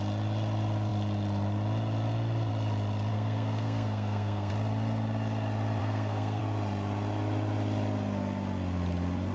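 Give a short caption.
Tigercat 635D grapple skidder's diesel engine running hard under load while dragging a grapple full of trees.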